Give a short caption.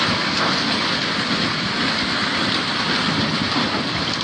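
Flash-flood debris flow of thick mud, rocks and branches rushing down a riverbed.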